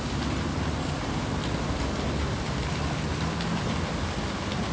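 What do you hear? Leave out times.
Steady outdoor background noise: an even hiss over a low rumble that shifts in pitch now and then, with no distinct sound standing out.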